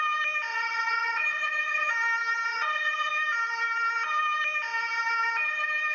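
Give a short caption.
Two-tone emergency-vehicle siren of the German Martinshorn type, switching back and forth between a high and a low note.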